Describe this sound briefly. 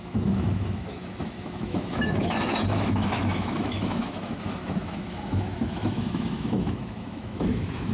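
Mercedes Econic refuse lorry with an Olympus body running at the kerb while its rear bin lift tips blue recycling wheelie bins into the hopper: a steady mechanical rumble with rattling and clattering of the bins and recyclables.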